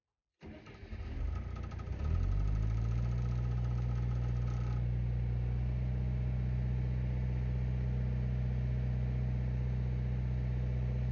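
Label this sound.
engine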